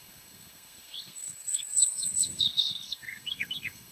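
A small songbird singing a quick series of high, downslurred notes, starting about a second in and running nearly to the end, with a thin high whistled note above the first part. Wind rumbles on the microphone underneath.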